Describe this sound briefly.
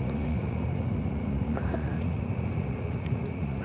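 Evening insect chorus: one steady high-pitched trill.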